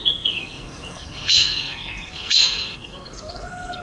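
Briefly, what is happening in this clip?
Eurasian magpies calling: a series of short, harsh calls with softer twittering between them.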